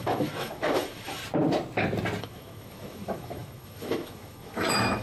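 A hand plane set down with a sharp knock on a wooden workbench, then a few knocks and scrapes as a long wooden slat is picked up and handled on the bench. The loudest is a clattering knock with a brief ring near the end.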